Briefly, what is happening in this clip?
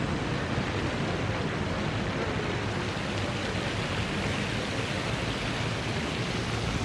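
City street ambience.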